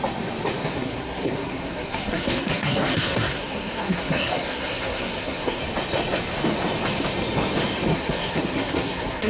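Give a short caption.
Indian Railways express coach running on the track, heard from its open door: a steady rumble of wheels on rail with clickety-clack over the rail joints.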